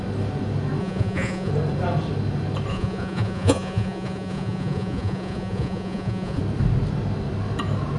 Falckensteinstraße, Berlin, Germany - fridges and customers
inside the shawama place on the corner. outside people hanging out in front of the Kaisers supermarket.